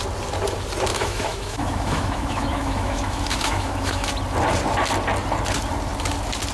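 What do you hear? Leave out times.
Fresh tea shoots being snapped off the bushes by hand, with the leaves rustling: many short, crisp snaps at irregular intervals.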